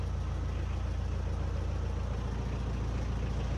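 Boat's diesel engine idling, a steady low rumble.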